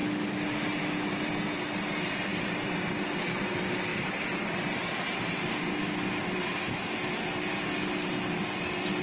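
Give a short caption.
Ship's machinery running with a steady drone and a low hum.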